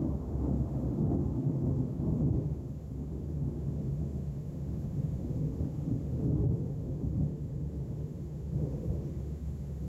Sound effects > Natural elements and explosions
THUN-Samsung Galaxy Smartphone, CU Thunder, Rolling, Muffled, Brief Prop Plane Noise at End Nicholas Judy TDC
A rolling thunderclap. Sounds muffled. Brief prop plane noise at end.
thunder, muffled, thunderclap, clap, prop-plane, noise, Phone-recording, roll, brief